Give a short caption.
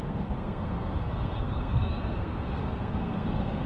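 Steam locomotive running through a station, a steady rush of noise.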